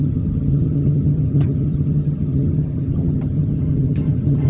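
Lamborghini Murciélago V12 idling with a steady, deep rumble. A single sharp click about one and a half seconds in, as the scissor door is shut.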